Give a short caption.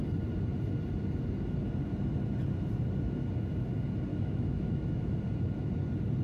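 Steady cabin noise of a jet airliner in flight, heard from a seat over the wing: an even, deep rush of engine and airflow with faint steady whining tones held above it.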